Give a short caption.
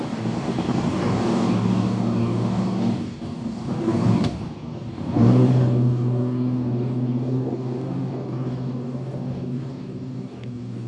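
Street traffic.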